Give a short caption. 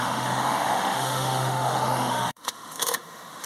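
Ford 8N tractor's four-cylinder gasoline engine running steadily, in short cut-together clips.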